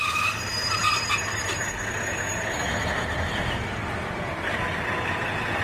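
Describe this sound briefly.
KiHa 40 diesel railcar's engine idling steadily.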